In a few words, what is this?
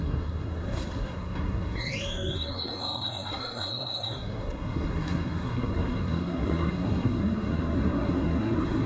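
truck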